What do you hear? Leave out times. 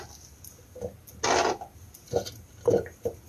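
Handfuls of torn cabbage leaves dropped into a clear plastic food processor bowl, several soft rustles and light knocks.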